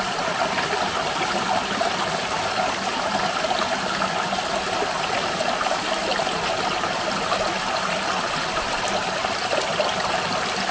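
Shallow creek water running and trickling steadily.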